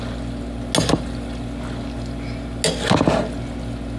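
A spoon knocking and scraping against a metal cooking pot while thick chili is stirred: a quick double knock about a second in and a louder cluster of knocks about three seconds in, over a steady low hum.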